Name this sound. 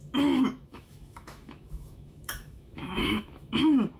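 cough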